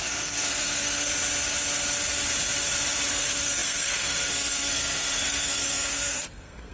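Power drill running at a steady speed with an even whine, driving a counterbore cutter into a bolt hole in a Subaru EJ25 engine block to seat a Time-Sert thread insert. The drill stops suddenly about six seconds in.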